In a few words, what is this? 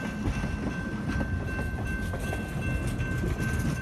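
steam train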